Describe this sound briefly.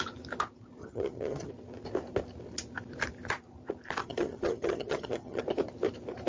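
Close-miked chewing of hard white slate pieces: a dense, uneven run of sharp crunches and crackles, with a low steady hum underneath.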